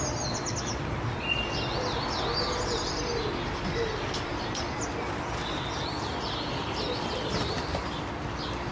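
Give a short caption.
Wild garden birds singing and chirping, with short repeated high phrases following one another throughout over a faint steady low hum.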